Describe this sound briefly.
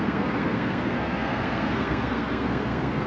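Steady road traffic noise from a nearby street.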